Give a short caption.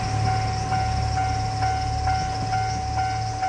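Diesel railcar train running over a level crossing.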